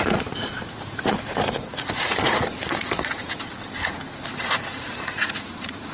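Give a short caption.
Scattered clicks, taps and rattles of a Daewoo Lanos heater and air-conditioning control panel being handled and turned over. Its plastic housing and mechanical cable-control parts knock and rattle in the hand.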